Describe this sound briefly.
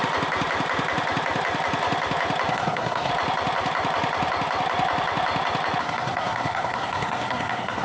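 Small engine idling, running with a steady, rapid knocking beat that keeps an even pace throughout.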